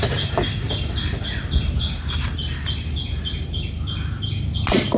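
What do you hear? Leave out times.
Sharp plastic clicks and snaps from a toy gun being handled and worked.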